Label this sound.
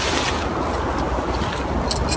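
tent setup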